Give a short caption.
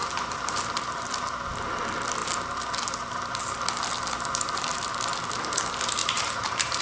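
Plastic shrink-wrap on a Blu-ray case crinkling and scratching as fingernails pick at it along the case's edge, with scattered small clicks.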